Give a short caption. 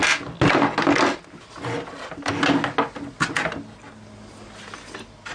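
Hard plastic parts of a Karcher K3 pressure washer being handled: knocks and rattles as the motor unit is lifted out of its housing and the plastic shell is moved.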